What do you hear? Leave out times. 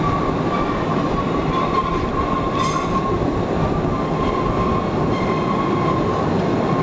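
Postojna cave's electric tourist train running along its track.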